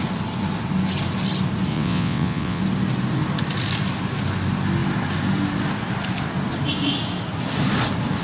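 Dry sand-cement chunks crunching and crumbling between hands, with gritty dust and grains pouring into a pan in repeated handfuls. A steady low hum runs underneath.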